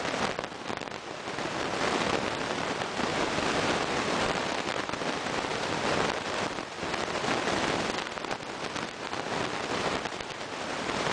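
A litter of Fila Brasileiro puppies eating dry kibble together from many bowls: a dense, steady crackle of crunching and clinking.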